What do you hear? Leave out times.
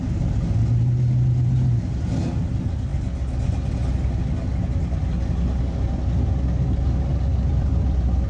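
Engines of classic American cars running at low speed as they roll past one after another, a deep steady engine note throughout.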